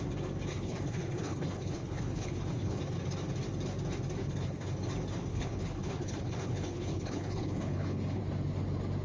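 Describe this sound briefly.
NVT multi-crop thresher driven by a tractor, running steadily: a constant low drone from the engine and the spinning threshing drum.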